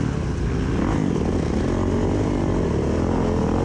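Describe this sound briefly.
Dirt bike engine ridden hard, its pitch rising and falling over and over as the throttle is opened and closed through the gears.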